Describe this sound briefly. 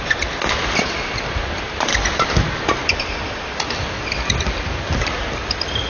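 Badminton rackets striking the shuttlecock during a doubles rally.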